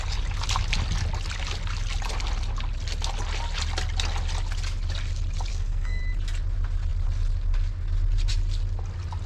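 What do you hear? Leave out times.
Water trickling and splashing with many small sharp clicks, over a steady low rumble.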